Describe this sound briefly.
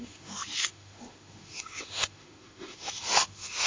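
Close-miked mouth sounds of eating by hand.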